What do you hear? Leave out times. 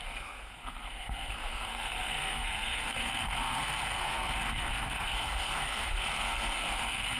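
Wind rushing over a skier's camera microphone, with low buffeting, and skis hissing over snow, growing steadily louder as the skier picks up speed downhill.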